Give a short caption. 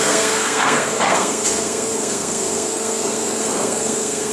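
Steady hum of bakery factory machinery with a constant tone.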